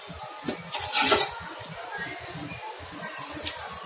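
A faint, brief rubbing scrape about a second in, then only faint handling noise.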